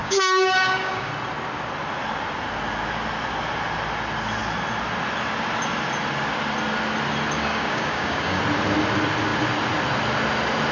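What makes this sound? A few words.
diesel train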